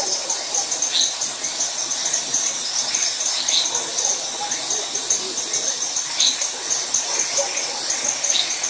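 Rural night chorus: crickets trilling in a fast, steady pulse, with frogs and tree frogs calling underneath and a short high chirp every two to three seconds.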